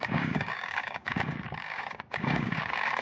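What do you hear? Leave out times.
Earthquake two-stroke chainsaw being pull-started with the choke out.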